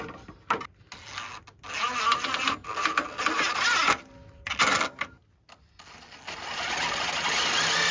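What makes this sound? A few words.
cordless drill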